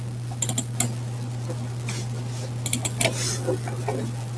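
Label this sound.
computer keyboard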